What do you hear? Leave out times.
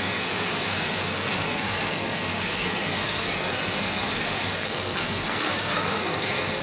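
Radio-controlled hydraulic excavator models running: a steady whir of pump and motors with a thin high whine, and a few short clatters as the bucket works the gravel.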